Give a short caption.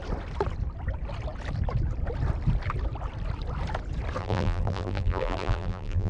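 Kayak paddle strokes in the water: repeated irregular splashes and trickling drips, with a steady low rumble underneath.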